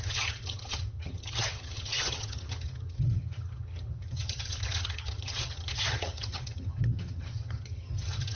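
Foil baseball-card pack wrappers crinkling and tearing in bursts as packs are ripped open and handled. A dull thump comes twice, about three seconds in and again about six and a half seconds in.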